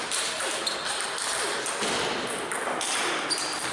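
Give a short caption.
Table tennis rally: the ball clicking back and forth off the bats and the table in quick succession, with voices in the background.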